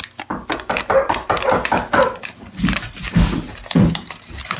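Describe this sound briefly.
A sheet of origami paper being folded and creased by hand: irregular crinkling and rustling.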